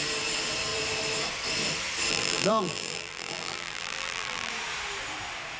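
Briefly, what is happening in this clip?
Portable air compressor running steadily to supply a spray gun for priming steel grills.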